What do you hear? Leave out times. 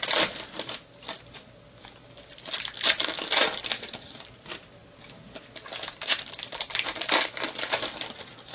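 Trading cards being sorted and flicked by hand.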